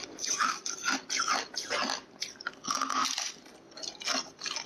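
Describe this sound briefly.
Carbonated ice being bitten and chewed: loud, rapid, nearly continuous crunching and crackling of the brittle ice, with a few brief lulls between bites.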